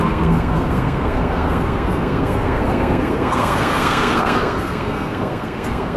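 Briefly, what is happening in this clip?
Outdoor road traffic: a steady rumble.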